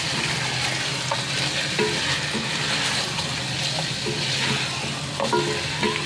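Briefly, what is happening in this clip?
Wooden spoon stirring chicken pieces and fried onions sizzling in a metal pot, with a steady frying hiss.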